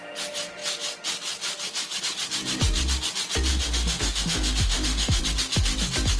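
Wire brush scrubbing a steel brake caliper bracket in fast, even back-and-forth strokes, several a second, cleaning it before the pads and sliding shims go back in.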